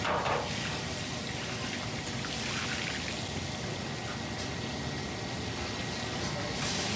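Fish deep-frying in hot oil: a steady sizzle, growing brighter and hissier for a moment about six and a half seconds in.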